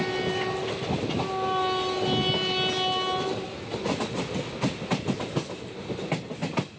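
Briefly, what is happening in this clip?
Passenger train running, heard from an open door or window of the coach: steady rumble and clickety-clack of the wheels over the rail joints.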